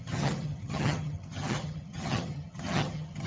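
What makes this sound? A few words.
boat engine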